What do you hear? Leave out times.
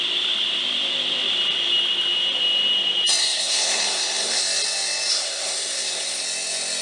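Steinschneider 350 wet stone saw, an electric saw with a water-cooled diamond blade, running with a steady high whine.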